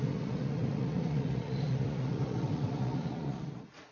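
Steady machine hum with a low drone, from electrical equipment running close by. It cuts off abruptly near the end.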